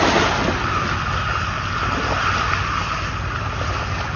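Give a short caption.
Ocean waves washing in.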